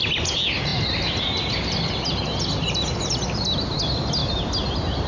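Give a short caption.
Songbirds singing.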